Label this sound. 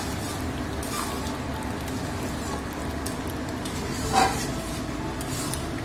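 stirring pot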